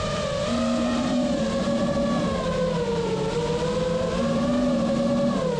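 Brushless motors and propellers of a GEPRC Mark 5 FPV freestyle quadcopter in flight, a loud whine that rises and falls in pitch with the throttle.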